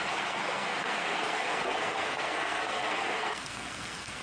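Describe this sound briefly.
City bus running at a stop, a steady rush of engine and air noise with scattered small clicks.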